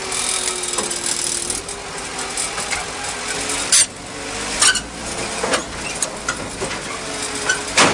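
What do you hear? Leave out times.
Komatsu D31PX crawler bulldozer's diesel engine running, its pitch rising and falling as it drives.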